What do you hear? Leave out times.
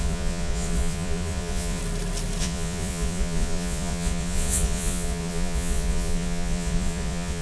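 A steady low machine hum, unchanging throughout, with a couple of faint ticks.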